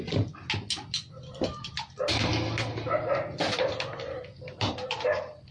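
An animal's whines and yips, among a series of sharp clicks and knocks.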